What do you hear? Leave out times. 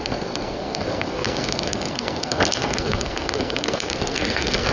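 Crinkling and rustling of food packaging being handled.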